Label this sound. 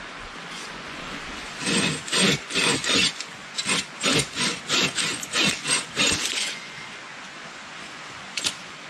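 saw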